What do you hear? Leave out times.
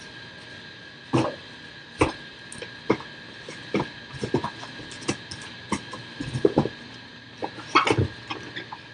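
Plastic packaging crinkling and items being moved about in a cardboard box, in irregular bursts of rustles and small knocks.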